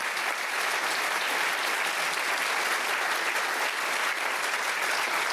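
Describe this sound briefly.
Audience applauding.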